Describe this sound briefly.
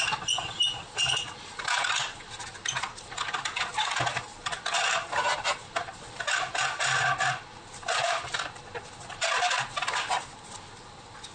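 Metal toy Matchbox Mack dump truck being taken apart with pliers: irregular metallic clicks, clinks and scrapes as the pliers grip the underside and the metal body and parts knock together and are handled.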